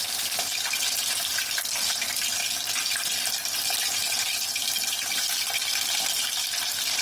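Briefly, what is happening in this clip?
Bone-in kalbi short ribs deep-frying in hot oil: a dense sizzle with many small crackles.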